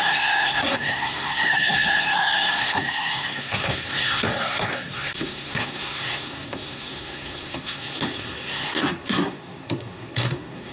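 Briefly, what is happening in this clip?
Cordless impact driver driving screws into pine boards.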